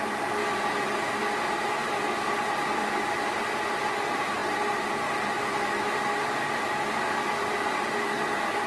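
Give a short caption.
Liectroux G7 self-emptying dock's suction motor starting abruptly and running steadily with a high whine as it sucks the debris out of the docked robot vacuum's dustbin.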